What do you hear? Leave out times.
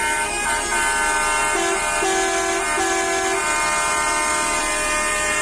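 Bus and coach horns honking in protest. A couple of short blasts come first.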